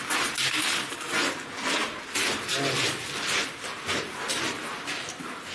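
Irregular knocks and scuffs of hikers' boots and gear moving over sandstone, a few a second, with brief snatches of voices among them.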